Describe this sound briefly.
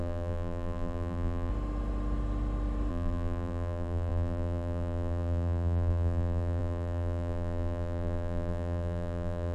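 A steady low mechanical hum.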